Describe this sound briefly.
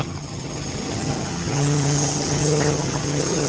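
Personal watercraft (jet ski) engine running at speed over choppy water, its pitch rising and falling with the throttle, mixed with wind on the microphone and rushing spray.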